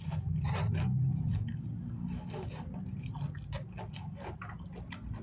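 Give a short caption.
Close-miked slurping and chewing of fried noodles, with a steady patter of small wet mouth clicks.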